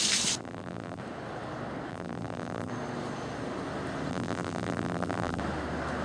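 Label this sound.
hiss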